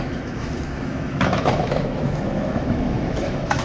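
Light rail train standing at the platform with a steady low hum, broken by a short cluster of clicks and clunks about one and a half seconds in and another near the end as its doors open.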